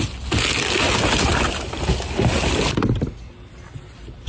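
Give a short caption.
Rummaging through a plastic wheelie bin of bagged trash: plastic bags rustling and crinkling, with bottles and cans knocking and clattering in irregular bursts.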